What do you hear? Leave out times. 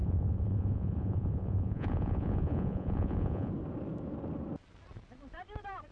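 Old wartime film soundtrack of anti-aircraft gunfire and explosions during an air raid: four sudden heavy blasts with continuous rumbling between them.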